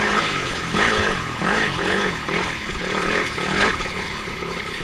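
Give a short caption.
Dirt bike engine running under changing throttle, its pitch rising and falling again and again as the rider rolls on and off and shifts.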